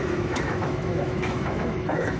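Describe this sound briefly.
Heavy knife chopping through fish on a wooden log block: a few sharp knocks.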